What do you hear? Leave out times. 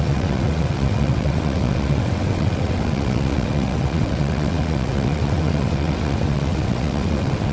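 Cabin noise aboard a 2012 NABI 40-foot transit bus under way: its Cummins ISL9 diesel engine and ZF Ecolife automatic transmission run with a steady low rumble of road and body noise.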